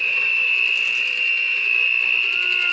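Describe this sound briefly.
Electric hand mixer running steadily, its beaters turning in chocolate cake batter, with a steady high whine from the motor.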